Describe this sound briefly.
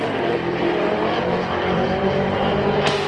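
Two drag-racing cars accelerating hard off the line, engines at full throttle, their note climbing steadily as they pull away down the strip.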